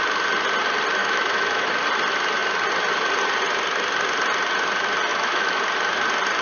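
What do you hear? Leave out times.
Film projector running steadily: a constant mechanical whir with a steady high tone.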